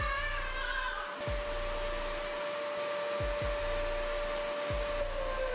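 A small appliance motor, like a vacuum cleaner, runs with a steady whine and rushing air. A few low thumps come through, and the whine sags a little in pitch near the end.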